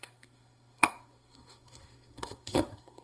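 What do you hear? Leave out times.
Scattered sharp clicks and light knocks of a Nikon DSLR body, a lens and plastic lens caps being handled and fitted together as the lens is mounted on the camera.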